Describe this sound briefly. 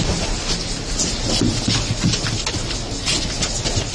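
Saint Bernard puppies scuffling and wrestling on a cardboard floor: scattered light taps and scratches of paws on cardboard.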